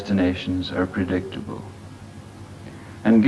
radio aporee - a pencil line
fragment, im müll gefunden: given detachment and a careful angle, all destinations are predictable (...) and even though on any printed landscape, directions never tell you where to go, maps are an evening comfort to the traveller, a pencil line could quickly take him home 06.12.2006 21:22:26